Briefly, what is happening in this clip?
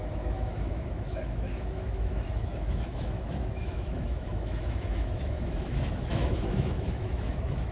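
Amtrak Southwest Chief passenger train running along the track, heard from inside the coach: a steady low rumble of wheels on rail with faint scattered clicks.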